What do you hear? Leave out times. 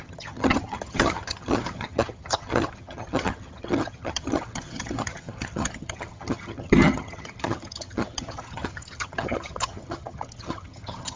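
Close-miked eating.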